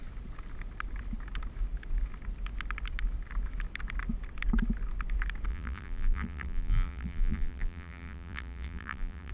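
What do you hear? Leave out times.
Mountain bike riding over a wet, muddy dirt track: tyre noise on the wet ground with a steady low rumble, and frequent clicks and rattles from the bike over the bumps.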